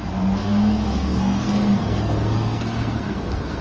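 A motor vehicle engine running with a low, steady hum that fades out a little after three seconds in.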